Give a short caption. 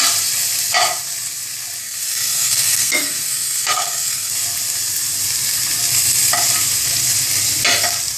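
Green capsicum and garlic sizzling in hot oil in a wok, with a spatula knocking and scraping against the pan at uneven intervals as they are stirred.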